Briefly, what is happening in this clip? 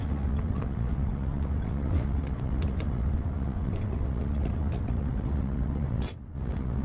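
Small metal parts clicking and clinking as lever linkage pieces are handled and fitted onto a forklift's hydraulic control valve, with a few louder knocks, over a steady low background rumble.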